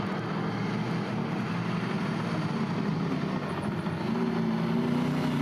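Off-road race truck's engine running hard as the truck accelerates past, its note climbing and growing a little louder near the end.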